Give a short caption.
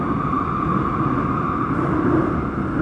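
A Seoul Subway Line 5 train running through a tunnel, heard from inside the passenger car: a loud, steady rumble of the wheels on the rails with a constant higher hum over it.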